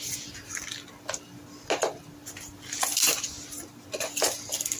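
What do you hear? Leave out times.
A plastic pry tool scraping and picking crusty battery-leak corrosion off the metal contacts in a handheld GPS's battery compartment: irregular sharp clicks and short scrapes, with knocks from handling the plastic case, over a faint steady hum.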